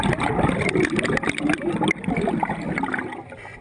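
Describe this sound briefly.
Scuba diver's exhaled bubbles gurgling and crackling up past the camera underwater: two long exhalations.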